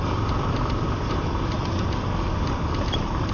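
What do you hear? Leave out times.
Yamaha XT 660's single-cylinder engine running steadily as the motorcycle cruises along a street, heard from an on-board camera together with road and wind noise.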